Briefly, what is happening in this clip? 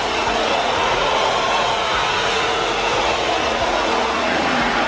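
Vacuum cleaner running steadily as its metal wand and floor tool are pushed over carpet: a constant rushing whir with a faint steady hum.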